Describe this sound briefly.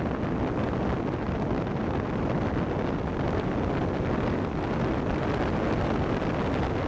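Steady rush of wind buffeting the microphone in an open-cockpit track car at speed, around 75 to 80 mph, with the car's engine and tyre noise running underneath.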